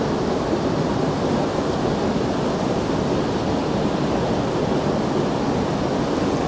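Steady rushing of a fast-flowing river current, an even noise that does not change.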